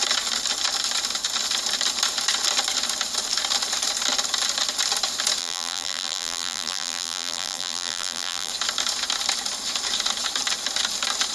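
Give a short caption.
Steady rain pattering on a window pane: a dense, even spatter of drops ticking on the glass, unbroken throughout.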